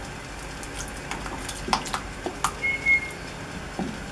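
Wooden spatula knocking and scraping in a frying pan as a thick seafood mixture is stirred: scattered light knocks, with one short high whistling tone about three seconds in.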